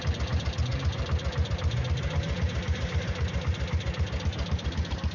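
Vintage Arctic Cat Panther snowmobile's Kohler two-stroke engine idling loudly with a steady, even pulse.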